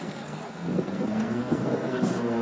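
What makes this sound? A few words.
engine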